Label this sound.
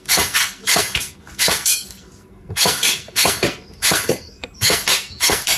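airsoft gun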